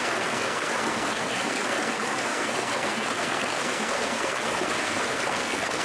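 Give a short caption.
A stream flowing steadily: an even, unbroken rush of water with little low rumble and no pauses or changes.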